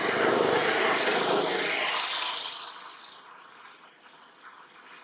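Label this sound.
bird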